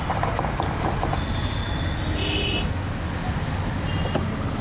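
Steady rumble of street traffic, with light knife taps of coriander being chopped on a wooden board in the first second and a half. A short high beep comes about halfway through, and a brief one near the end.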